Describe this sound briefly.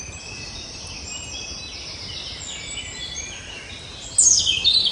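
Songbirds singing in woodland: several overlapping faint phrases.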